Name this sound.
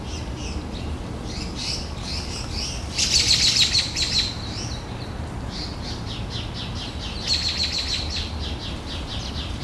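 bird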